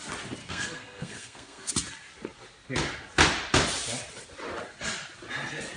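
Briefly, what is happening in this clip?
Two grapplers in cotton gis moving on foam mats: fabric rustling and scuffing, broken by several sharp thuds of bodies and limbs hitting the mat.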